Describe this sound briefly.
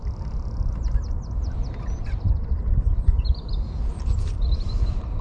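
Small songbirds singing, with repeated chirps and several quick trills, over a steady low rumble.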